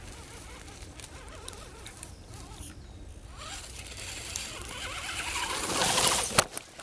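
RC scale crawler working over moss and twigs: faint rustling and scattered ticks, swelling into a louder rush of noise that cuts off abruptly with a sharp click about six seconds in.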